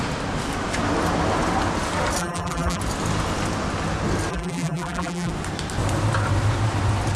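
Steady background noise, with a low hum coming in about five and a half seconds in and a few light clicks near the end.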